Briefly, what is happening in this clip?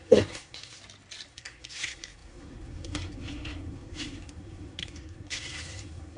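Crisp potato chips rustling and crackling in several short spells as they are laid by hand into a frying pan of simmering tomato sauce.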